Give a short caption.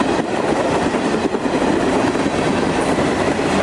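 Freight cars of a long train rolling past close by: covered hoppers, gondolas and tank cars, their steel wheels rumbling and clattering steadily on the rails.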